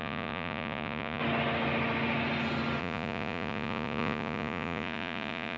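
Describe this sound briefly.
Marine diesel generator set (auxiliary engine) running steadily with its alternator turning.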